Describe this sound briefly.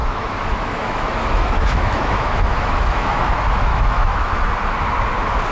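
Steady road traffic noise: a constant hiss of passing vehicles over a low rumble, with no single event standing out.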